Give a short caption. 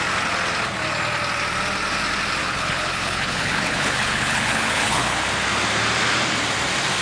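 Steady motor vehicle noise.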